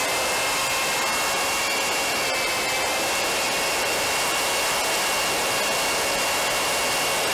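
Wing Wing Z-84 flying wing's pusher electric motor and propeller whining steadily in flight, under a dense rush of air, heard from the onboard camera. The whine shifts slightly in pitch at the start and again about two and a half seconds in.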